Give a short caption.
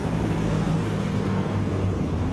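Boat engine running steadily with a low drone, over water rushing and splashing past the hull and wind buffeting the microphone.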